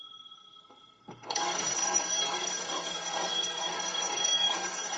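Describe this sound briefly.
Kellogg wooden wall crank telephone's original twin bells, rung by turning the hand-cranked magneto.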